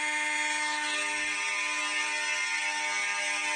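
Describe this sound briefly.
Fire alarm horns sounding on a continuous (steady, not temporal) signal: a Federal Signal Vibratone horn together with an electromechanical horn, a very loud unbroken blare of several overlapping pitches.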